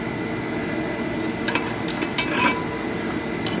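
A few light clicks and ticks of thin wire leads and a small resistor being handled and twisted together by hand, mostly in the middle, over a steady room hum with a faint high whine.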